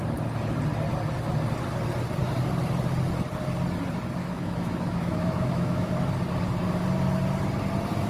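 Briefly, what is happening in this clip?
Engine and road noise of a moving motor vehicle.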